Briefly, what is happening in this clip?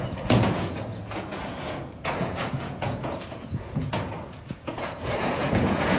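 Two ridden horses moving and turning in a sand arena: hooves thudding and scuffing in the sand.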